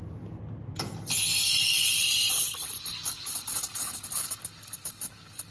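Steam wand of a Ferratti Ferro FCM 3243 Le Gazzio Doppio espresso machine steaming milk in a stainless steel pitcher. A loud high hiss starts about a second in as the steam opens into the milk, then eases after a couple of seconds into a quieter hiss with a fine crackle as the milk is swirled and textured.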